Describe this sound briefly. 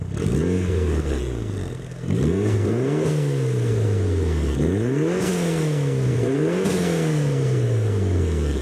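1996 Mitsubishi Lancer Evolution IV's turbocharged four-cylinder engine, heard through an HKS Hi-Power exhaust with a cat delete, idling steadily.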